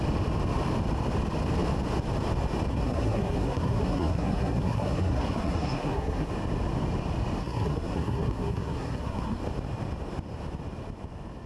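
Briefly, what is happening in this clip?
1979 Yamaha XT500's air-cooled single-cylinder four-stroke engine running at a steady cruise, mixed with wind rushing over the camera.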